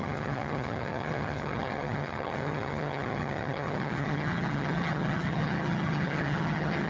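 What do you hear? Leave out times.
New Holland 570 small square baler working behind a tractor, picking up hay and packing it in the bale chamber with a rhythmic mechanical clatter over the tractor's engine.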